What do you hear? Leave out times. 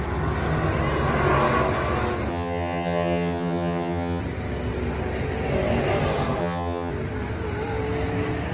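Pack of dirt-track race cars running flat out around the oval, engines at full throttle, the sound swelling several times as cars pass close by.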